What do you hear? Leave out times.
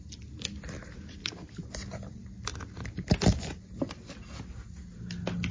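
Handling noise: scattered small clicks and light rustling as a charging cable and small devices are handled.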